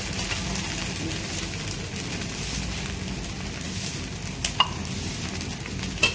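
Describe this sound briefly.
Dosa batter sizzling on a hot cast-iron tawa while a ladle spreads it round the pan. The sizzle starts suddenly and slowly dies down as the batter sets.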